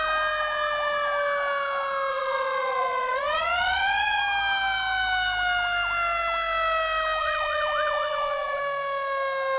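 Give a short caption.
Fire truck siren wailing.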